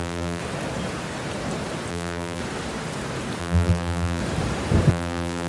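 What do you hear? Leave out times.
Steady rain falling.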